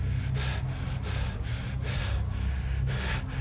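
A man breathing heavily in short, quick breaths close to the microphone, over a steady low hum.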